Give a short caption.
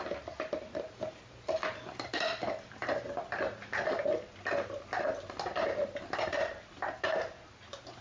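Young boxer dog gnawing a hard chew.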